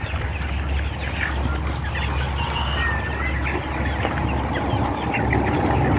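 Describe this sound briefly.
A large flock of Australorp hens clucking and calling continually, many short overlapping calls, over a low steady rumble.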